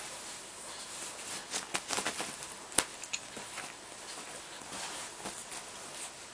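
Duvet fabric rustling and scuffing as a Bengal kitten pounces on and wrestles with a feather wand toy: a run of short scratchy rustles and clicks, the sharpest one a little after two and a half seconds in.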